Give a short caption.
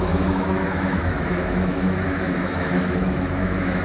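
Motorcycle engines running hard as riders circle inside a steel mesh globe of death.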